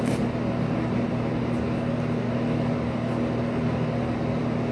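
Steady low mechanical hum, with a brief crinkle of plastic sandwich wrap just after the start.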